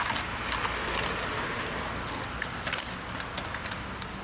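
Stunt scooter wheels rolling on rough asphalt: a steady gritty rolling noise with scattered clicks and knocks.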